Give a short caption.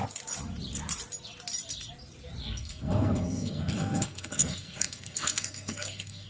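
Two huskies growling and grumbling in irregular bouts as they play tug-of-war over a plush toy: play growling, not a fight.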